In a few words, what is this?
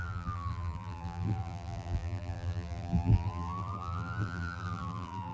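siren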